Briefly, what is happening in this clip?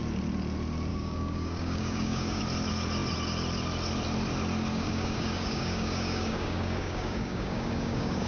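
Go-kart running at race pace, recorded onboard, its motor pitch rising and falling as it accelerates out of corners and lifts into them.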